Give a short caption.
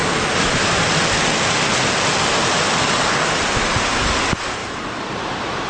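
Heavy downpour of rain, a steady loud hiss.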